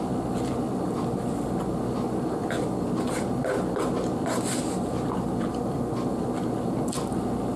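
Eating sounds: a metal fork clinking and scraping on a ceramic dinner plate, two sharp clicks about three and a half seconds in with a few lighter ones after, and another single click near the end, between quiet chewing of a soft yeast roll, over a faint steady room hum.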